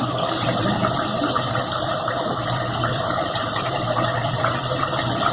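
Chicken curry masala frying in oil in a pot, sizzling steadily with fine crackles; the oil has already separated from the masala as it is fried down.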